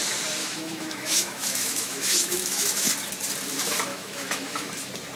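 Labradoodle puppy nosing at a laundry basket of clothes on a tiled floor: faint rustling and scuffling, with one sharp click near the end.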